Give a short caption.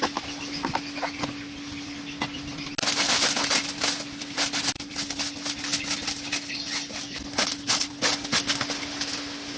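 Machete blade chopping and cutting into a thick green bamboo tube.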